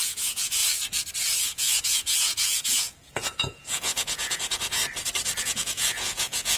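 Hands rubbing and wiping brake dust off a car's rear brake drum and then its brake shoes: a run of fast, scratchy rubbing strokes, with a short metallic clink about three and a half seconds in.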